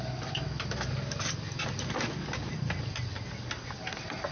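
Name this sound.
rooster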